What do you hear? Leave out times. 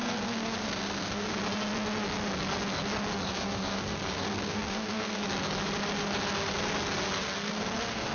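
A motor running steadily close to the microphone.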